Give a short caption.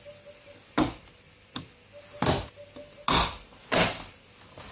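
Irregular sharp plastic clicks and knocks, about ten loud ones among fainter ones, from a VW Golf VI's car radio and its dashboard trim surround being screwed back and pressed into place.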